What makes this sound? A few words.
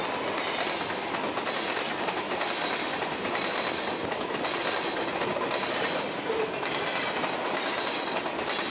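freight train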